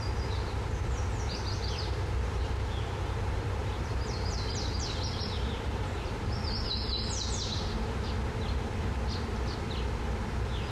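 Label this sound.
bird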